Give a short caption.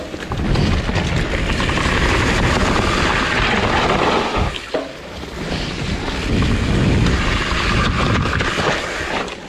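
Riding noise from a fat-tyre mountain bike on a wet trail: wind buffeting the microphone over the rumble of the tyres.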